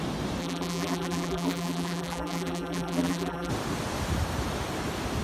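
Wind buffeting the microphone in a steady low rumble, mixed with the continuous wash of surf.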